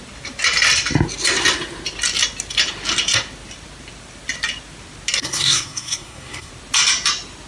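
Metal tweezers scraping and clicking against the coiled resistance wire and sheet of a hair dryer's heating element, in short irregular scrapes with gaps between.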